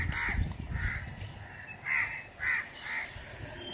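Crows cawing repeatedly: about six short caws spread through the few seconds.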